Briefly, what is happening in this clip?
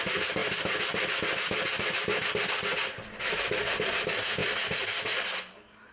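Sandpaper rubbed by hand over a model ship's hull: a continuous scratchy rasp of quick back-and-forth strokes.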